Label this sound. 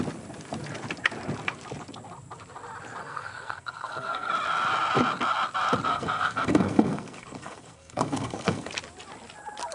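chicken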